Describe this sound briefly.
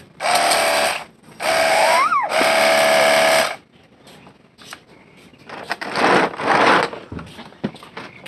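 Battery-powered Hitachi pressure washer's motor and pump whining in stop-start bursts as the trigger is squeezed and released.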